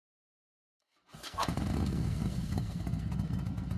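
A motorcycle engine starts up about one and a half seconds in and runs with a fast, uneven pulsing beat.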